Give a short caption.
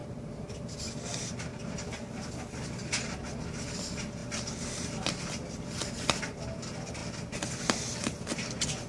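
A pug sniffing with its nose against a shag carpet as it noses at a beetle, with scattered short clicks and scratchy rustles.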